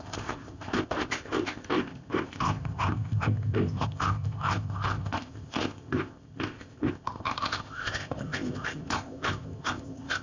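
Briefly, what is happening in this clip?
Compacted cornstarch chunks bitten and chewed close to the microphone, a dense run of sharp, squeaky crunches.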